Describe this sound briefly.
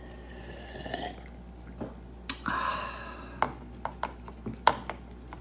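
A cat licking and chewing at a small ceramic bowl: scattered wet clicks and smacks.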